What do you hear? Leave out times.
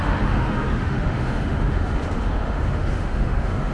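City street ambience: a steady rumble of passing traffic with general outdoor noise.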